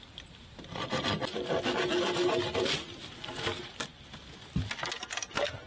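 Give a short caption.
Green bamboo poles being handled and knocked together: repeated sharp knocks and clatters.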